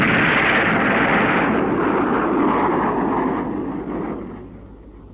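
Special-effects explosion from a tokusatsu battle: a loud blast roar that rumbles on and fades away over about four seconds. It dies down to a faint low hum.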